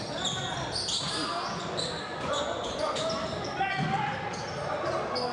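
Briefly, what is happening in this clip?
Indoor basketball game: a ball bouncing on a hardwood gym floor among players' and spectators' voices, all echoing in a large gymnasium.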